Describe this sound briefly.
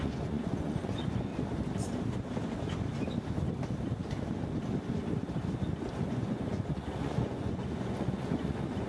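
A moving train heard from the carriage coupled right behind a diesel locomotive: a steady rumble of the locomotive and the wheels on the rails, with scattered light clicks and rattles.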